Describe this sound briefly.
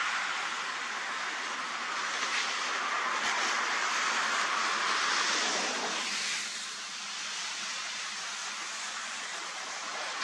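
Swollen, fast-flowing creek: a steady rushing of water.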